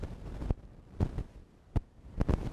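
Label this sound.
knocks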